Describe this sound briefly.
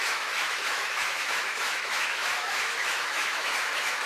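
Audience applauding: many hands clapping at once, steady and unbroken throughout.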